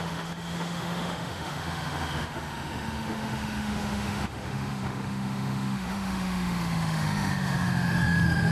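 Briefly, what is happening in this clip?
1988 BMW K75 three-cylinder motorcycle engine under way, with wind rushing past. It pulls up through the gears.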